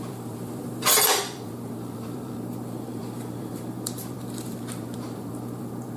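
Handling a clear plastic tub of pico de gallo: one short plastic crackle about half a second in, the loudest sound, then a few faint clicks of a metal spoon in the tub.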